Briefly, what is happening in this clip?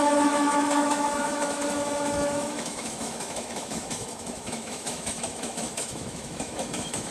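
Electric passenger trains running at speed side by side, heard from one of them, with wheels clattering over the rails.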